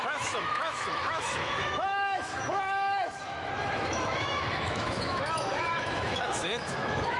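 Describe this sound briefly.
Basketball game in a gym: a ball bouncing on the court floor amid a steady mix of crowd voices and shouts, echoing in the large hall.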